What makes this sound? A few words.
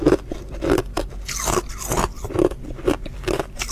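ice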